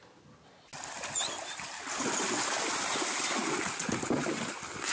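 Shallow creek water rushing and splashing as dogs run through it, starting suddenly about a second in and getting louder a second later.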